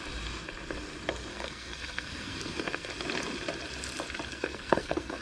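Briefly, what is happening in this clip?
Crumbed squid rings deep-frying in a saucepan of hot oil: steady sizzling and bubbling with a dense crackle of small pops.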